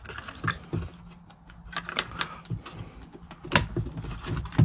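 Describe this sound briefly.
Irregular small clicks, taps and light rattles of hands working the wiring at a plastic dash switch panel: crimped spade connectors being pushed onto the rocker switch's terminals, with wires and plastic knocking about.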